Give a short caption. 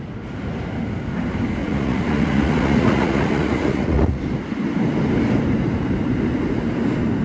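R46 subway train pulling into an underground station and braking along the platform.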